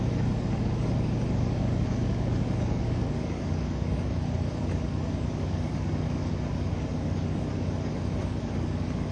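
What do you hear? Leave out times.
Engine running steadily at an even pitch.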